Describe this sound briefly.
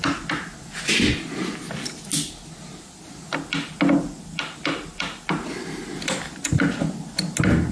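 Bursts of rapid metallic clicking and clacking from the spur gears in the open gearbox of a Smithy CB-1220 XL lathe-mill as they are rocked back and forth by hand. The teeth knock through the backlash: the gear train has excessive slop.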